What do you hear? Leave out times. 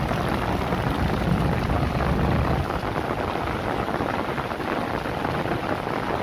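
Steady rain falling on wet concrete paving and walls.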